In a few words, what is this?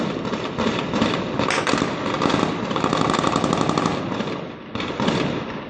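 gunfire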